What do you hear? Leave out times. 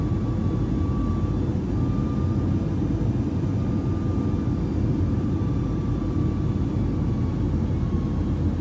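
Steady engine and airflow noise inside the passenger cabin of a Boeing 757-200 during its descent toward landing.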